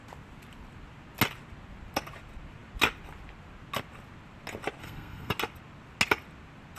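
A digging tool striking stony ground, about a dozen sharp strikes at irregular spacing, some in quick pairs.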